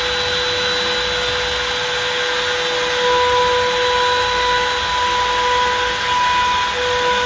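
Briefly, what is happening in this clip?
Makita compact trim router spinning as the spindle of an MPCNC (Mostly Printed CNC), carving a pine board inside a wooden enclosure: a steady high whine with cutting noise, and a higher tone that swells and fades several times as the machine works.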